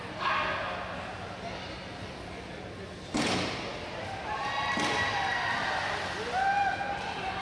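Two sharp bangs, the first about three seconds in and the louder, a second one about a second and a half later, ringing in a large hall. Raised voices call out over the second half.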